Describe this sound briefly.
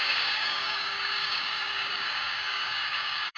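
Sound from a model locomotive's ESU LokSound decoder.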